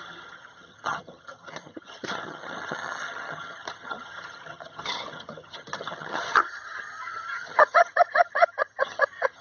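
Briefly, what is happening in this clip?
Water splashing and sloshing as dogs swim in a pond.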